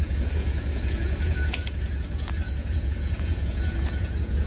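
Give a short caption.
Steady low rumble of an idling engine, even throughout.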